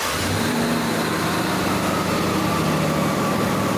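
A 1994 Ford E350's 5.8-litre (351) Windsor V8 running at a steady idle on freshly gapped new spark plugs, test-run after the plug change.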